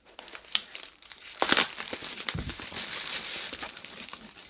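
Plastic bubble wrap crinkling and rustling as it is handled and pulled open, with irregular sharp crackles, the loudest about one and a half seconds in.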